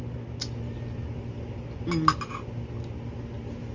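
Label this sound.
cutlery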